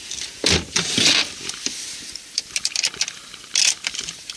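Two dull thumps, then a scatter of light clicks and a brief rustle, heard inside a car's cabin.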